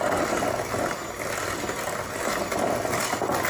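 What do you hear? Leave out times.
Electric hand mixer running, its beaters churning thick cookie dough in a glass bowl with a steady motor hum and irregular scraping and knocking against the bowl.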